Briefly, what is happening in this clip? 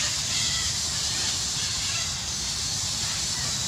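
Outdoor ambience with a steady low rumble and a few light clicks.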